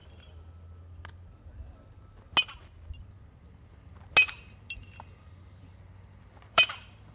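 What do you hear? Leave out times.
Metal baseball bat striking pitched balls in batting practice.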